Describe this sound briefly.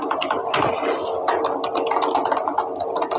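Typing on an external computer keyboard.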